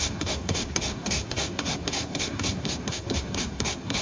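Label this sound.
charcoal drawing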